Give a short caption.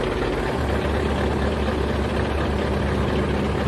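Heavy diesel engine idling steadily.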